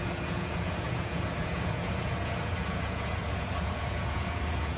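Coin-operated rice milling machine running: a steady motor-and-blower hum with a low rumble and a constant tone, as it mills brown rice.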